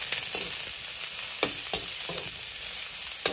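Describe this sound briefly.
Sliced onions sizzling in a little hot oil in a metal kadai, stirred with a perforated metal spatula that scrapes and clinks against the pan a dozen or so times.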